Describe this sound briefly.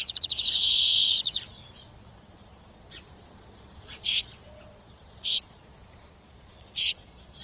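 Small songbirds singing and calling: rapid trills, notes that rise and fall, and short chirps, in loud phrases with short pauses between.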